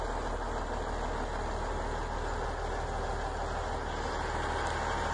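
Cummins N14 inline-six diesel of a 1996 Kenworth T800 idling steadily, heard from inside the cab as an even low rumble.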